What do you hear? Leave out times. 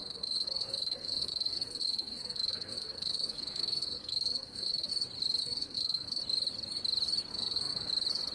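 Crickets chirping in a steady, fast-pulsing high trill.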